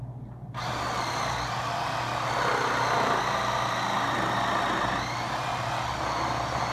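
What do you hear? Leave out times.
Reciprocating saw (sawzall) running, cutting through a hog carcass to take off the ham.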